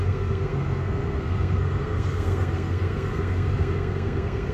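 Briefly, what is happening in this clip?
A steady low rumble throughout, with a few faint clicks.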